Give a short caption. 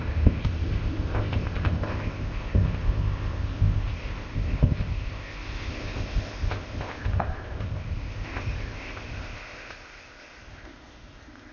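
Wind buffeting the microphone of an action camera on a mountain bike riding downhill, over a rushing trail noise from the bike rolling.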